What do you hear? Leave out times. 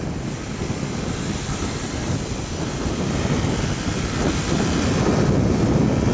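Wind rushing over the microphone of a moving motorcycle.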